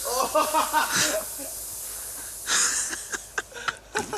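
A person's voice for about a second near the start, then a short rush of noise and a few sharp clicks near the end.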